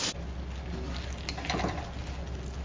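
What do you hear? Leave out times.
Chile oil sizzling in a wok as minced garlic, fresno chiles and crushed red chile flakes are stirred with a silicone spatula.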